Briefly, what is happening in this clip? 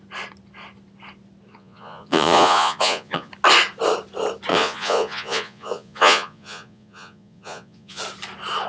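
Beatboxing into cupped hands.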